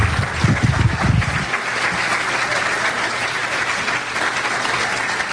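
Large audience applauding steadily. In the first couple of seconds there are low thumps as a handheld microphone is fitted back into its stand.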